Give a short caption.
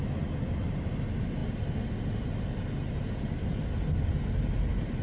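Steady low rumble of a car's engine and tyres heard from inside the moving car's cabin.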